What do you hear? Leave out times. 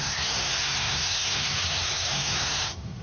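Button mushrooms hitting hot masala and oil in a kadai, a loud steady sizzle.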